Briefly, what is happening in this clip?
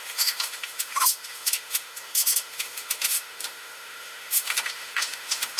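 Metal clinking and knocking as hand tools and loose steel parts are handled against a steel truck frame: scattered light clicks and taps.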